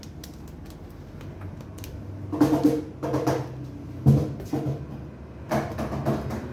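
Marker pen squeaking and scratching across plastic wrap on a cardboard box in short strokes as letters are written, louder from about two and a half seconds in, with one sharper knock near the middle.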